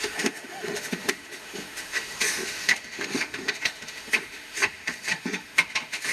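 Large audience making a murmur of voices, with many irregular sharp claps and knocks through it.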